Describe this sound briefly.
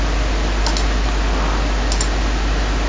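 About six faint, short computer mouse clicks, spaced irregularly, over a steady background hiss and low hum.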